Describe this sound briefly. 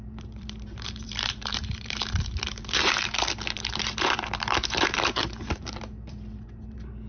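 Foil wrapper of a hockey card pack being torn open and crinkled by hand.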